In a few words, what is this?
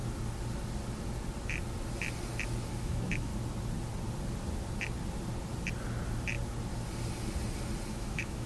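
room tone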